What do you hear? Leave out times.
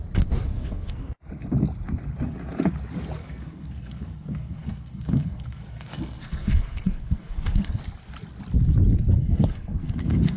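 Wind gusting on the microphone, with irregular knocks and scrapes from an inflatable dinghy being handled at the water's edge.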